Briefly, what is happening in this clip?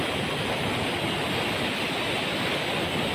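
A steady, loud machine noise with no rhythm or pitch changes.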